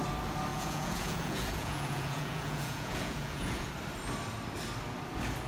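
Hong Kong double-decker tram running along the street, heard from inside its upper deck: a steady rumbling hum with a few sharp clacks and rattles along the way, and road traffic passing close alongside.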